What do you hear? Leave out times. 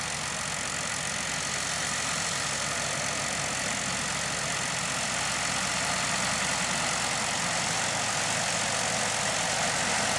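Tractor engine running with a tractor-driven bale processor, a steady loud mechanical noise as it shreds and spreads straw.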